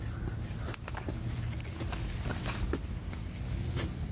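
Small hand spade striking and scraping dry soil in quick, irregular strokes while digging into a tarantula burrow.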